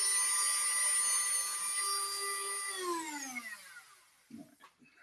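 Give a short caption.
Handheld rotary tool on a flexible shaft running at a steady high whine.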